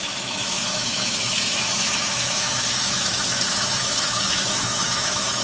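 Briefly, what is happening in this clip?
Water spraying from a pull-down kitchen faucet sprayer into an empty stainless steel brewing kettle pot, filling it.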